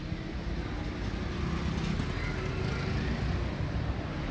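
Road traffic noise: motor vehicles running with a steady low rumble.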